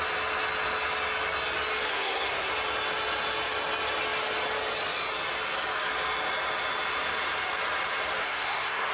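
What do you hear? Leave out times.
Babyliss hot air brush styler running steadily, its fan blowing hot air as it is worked through a section of hair. The sound is a continuous whirr with a faint steady hum.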